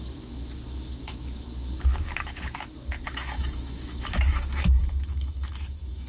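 Small plastic clicks and light rattles of lip gloss tubes and their packaging being handled, with a couple of heavier knocks about two-thirds of the way through.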